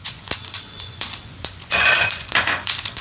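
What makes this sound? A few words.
frying spices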